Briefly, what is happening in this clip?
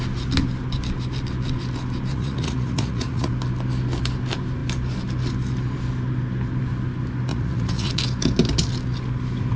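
Knife scraping and slicing along a rockfish's backbone as it is filleted on a plastic cutting board: irregular short scrapes and clicks.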